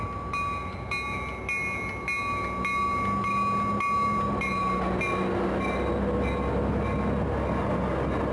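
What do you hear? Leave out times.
Trinity Railway Express commuter train passing close by, cab car first.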